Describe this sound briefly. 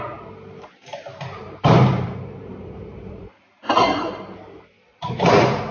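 A series of sharp knocks and clatters, each dying away briefly before cutting off abruptly into silence.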